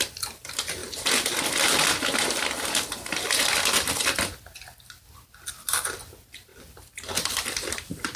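Crunchy spicy chips being chewed loudly with open mouths, crunching off and on with a short lull a little past the middle.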